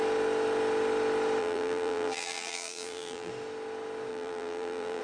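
Hardinge GX 600 CNC vertical machining centre running with a steady, multi-toned mechanical whine. About two seconds in, a hiss lasting about a second cuts in over it, and the whine weakens briefly before carrying on.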